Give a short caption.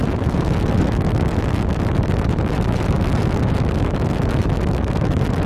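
Strong wind buffeting the camcorder's microphone: a loud, steady roaring rush.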